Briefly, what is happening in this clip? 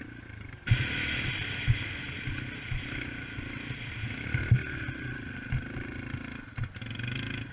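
Dirt bike engine running under throttle, its pitch rising and falling as it is revved on and off, with clattering and a few sharp knocks from the bike over rough ground.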